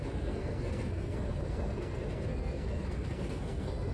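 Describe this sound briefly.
Empty Norfolk Southern coal hopper cars rolling past: a steady, loud rumble of steel wheels on the rails with the clickety-clack of wheels crossing rail joints.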